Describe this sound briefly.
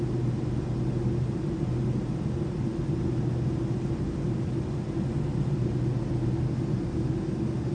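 Aeroplane cabin interior in flight: a steady drone of engines and airflow, with a constant low hum running under it.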